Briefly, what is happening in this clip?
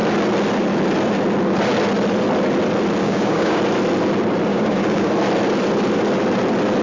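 Propeller aircraft engine droning steadily, heard from inside the cabin of a jump plane in flight.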